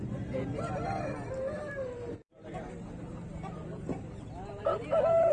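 A rooster crowing loudly near the end, the call held and falling in pitch at its close, over background chatter.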